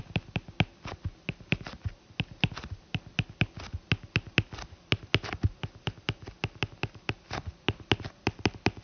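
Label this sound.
stylus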